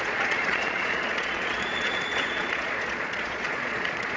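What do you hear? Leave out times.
Audience applauding steadily, with a few cheers rising over the clapping.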